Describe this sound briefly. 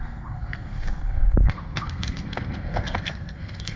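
A large fish flapping and slapping on bare ground beside a cast net: a run of quick, irregular slaps and rustles.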